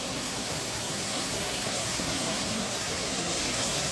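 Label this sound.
ocean waves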